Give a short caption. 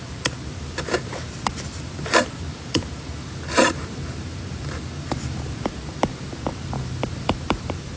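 Stylus tip tapping and clicking on a tablet's glass screen during handwriting.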